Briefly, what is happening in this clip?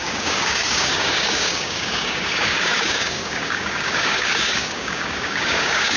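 Hydraulic ram pump with a PVC body and stainless-steel air chamber running.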